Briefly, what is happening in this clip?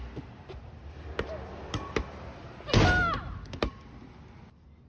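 Red rubber playground ball bouncing on concrete and being hit back and forth in a four square game: a series of sharp bounces.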